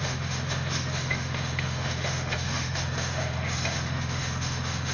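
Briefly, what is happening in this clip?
Komatsu D20A crawler dozer's diesel engine running steadily under load, with the clatter of its steel tracks as it pushes gravel.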